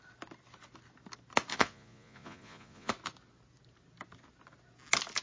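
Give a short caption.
Nippers snipping the plastic ties that hold a fashion doll to its plastic packaging tray.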